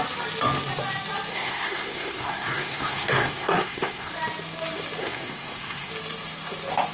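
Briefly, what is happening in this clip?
Onions, green chillies and tomato frying in ghee with turmeric and chilli powder in a non-stick pan over a low flame: a steady sizzle.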